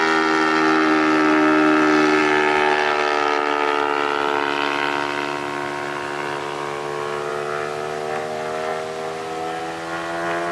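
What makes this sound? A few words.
RC airplane engine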